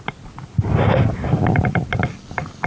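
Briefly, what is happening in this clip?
Handling noise on a chest-mounted action camera: a jacket sleeve rustling and brushing over it while a fly line is worked.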